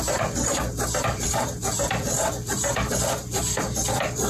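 Small XGO quadruped robot dog walking on a wooden desk: a quick, steady run of light clicks and taps from its feet and servos, about four a second.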